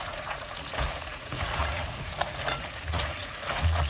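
Crayfish and sauce sizzling in hot oil in a pan as they are stir-fried, with a spatula scraping and clicking through the shells.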